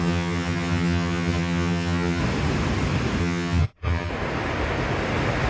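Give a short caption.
Steady, even rush of water.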